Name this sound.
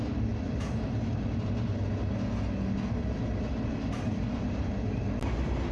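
freight train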